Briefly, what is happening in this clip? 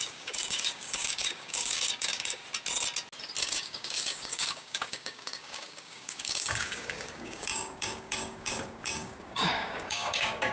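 Hand ratchet tightening the ball-joint nut on a front lower control arm, clicking in short runs with metal tools clinking against the fitting.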